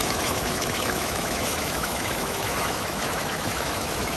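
Rohu fish heads frying in hot oil and spice paste in a steel pan, a steady sizzle with small crackles.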